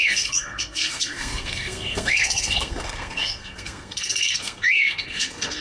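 Mixed aviary flock of budgerigars with cockatiels and finches chirping and chattering. Clear up-and-down chirps come three times, about two and a half seconds apart, among buzzy, raspy chatter.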